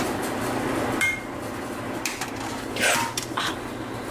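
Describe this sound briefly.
Water and cooked spaghetti poured from a pot into a metal colander.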